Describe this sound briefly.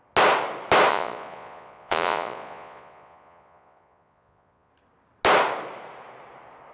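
Smith & Wesson M&P 2.0 semi-automatic pistol firing about a dozen shots at an unhurried, uneven pace, with two quick double shots among them. Each loud crack trails off in a long echo under the metal roof of the shooting shed.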